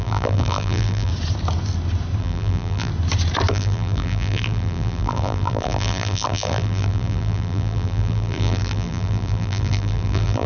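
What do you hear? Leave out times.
Cardboard packaging and paper inserts being handled during an unboxing: scattered rustles, slides and light taps of box and paper, over a steady low hum.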